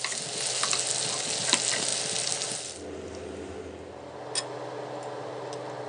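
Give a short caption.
Stir-fried instant noodles sizzling in a hot nonstick frying pan as a wooden spatula tosses them, with small scraping clicks.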